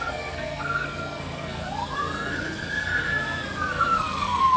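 Emergency vehicle siren wailing: one slow rise in pitch over the first couple of seconds, then a long steady fall.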